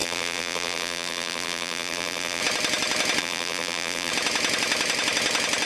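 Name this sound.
impact wrench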